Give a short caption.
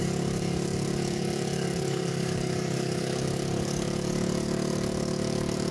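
Off-road vehicle's engine running steadily while driving a dirt trail.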